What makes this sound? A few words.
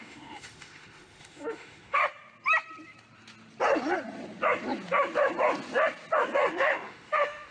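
dog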